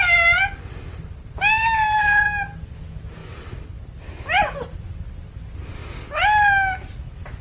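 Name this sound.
cat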